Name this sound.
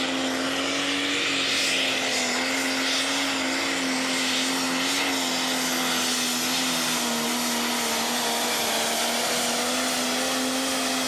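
tractor engine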